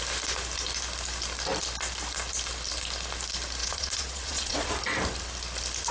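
Egg-battered pollock fillets frying in hot oil, a steady sizzle with constant fine crackling. A few louder taps break in as the pieces are turned with wooden chopsticks, the strongest about four and a half seconds in.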